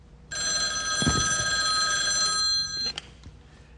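A telephone ringing: one long, steady ring that starts about half a second in and stops about three seconds in, with a click as it ends.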